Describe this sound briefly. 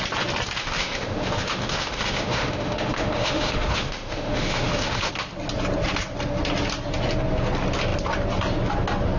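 Small plastic piping bag of icing being squeezed and handled, with scattered soft crinkles and clicks over a steady low hum.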